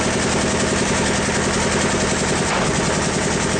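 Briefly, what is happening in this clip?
Steady, unchanging drone of an engine or motor running at a constant speed.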